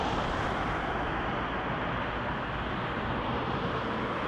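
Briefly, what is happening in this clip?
Heritage Manx Electric Railway electric tram running on its track, with a steady low hum and clicks from the wheels over rail joints.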